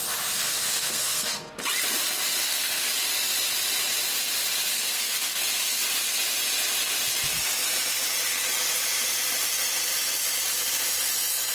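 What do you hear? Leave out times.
Electric arc welding on a motorcycle gas tank.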